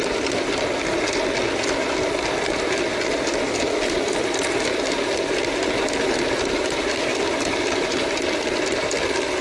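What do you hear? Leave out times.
Lego train's small electric motor and plastic gearing whirring steadily, with a fast, dense clicking and rattling of the wheels on the plastic track.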